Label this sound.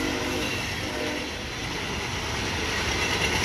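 freight train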